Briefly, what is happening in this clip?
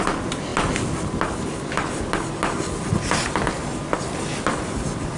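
Chalk writing on a blackboard.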